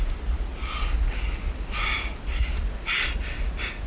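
A rock climber's heavy breathing from exertion: sharp breaths about once a second, the loudest about three seconds in, over a steady low rumble.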